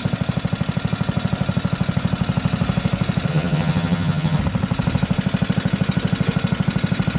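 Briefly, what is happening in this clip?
JAP two-cylinder petrol engine of a Road Machines (Drayton) contractor's monorail wagon running steadily with a fast, even beat as the wagon travels along its monorail track on its hydraulically driven bogies.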